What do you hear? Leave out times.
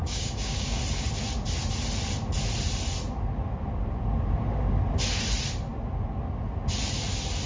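Compressed-air paint spray gun hissing as it sprays blue base coat in a blend onto a car's door and rear quarter panel.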